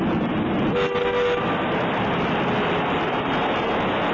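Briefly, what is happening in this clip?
Loud city street traffic: buses and cars running past with engine drone and a few short horn toots.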